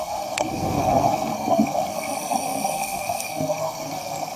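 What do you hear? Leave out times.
Underwater sound of a scuba diver breathing through a regulator.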